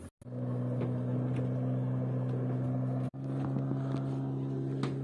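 An engine running at a steady speed with a constant low hum, broken off suddenly twice, once just after the start and once about halfway, with a few light clicks over it.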